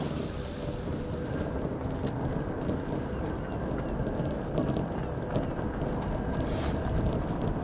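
Off-road Segway riding along a tarmac path: a steady rumble from its tyres and electric drive, with wind buffeting the microphone.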